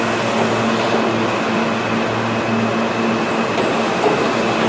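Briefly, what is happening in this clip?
R160 subway train accelerating out of an underground station, its wheels and motors running loudly along the rails with a steady high squeal.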